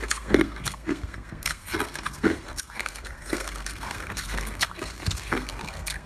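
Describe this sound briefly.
Close-up crunching and chewing of a chunk of freezer frost ice in the mouth.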